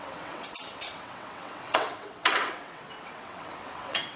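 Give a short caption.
Irregular sharp metal clinks and taps, some ringing briefly, mixed with a few short scraping strokes, as a small metal hinge pin clamped in a bench vise is worked with hand tools.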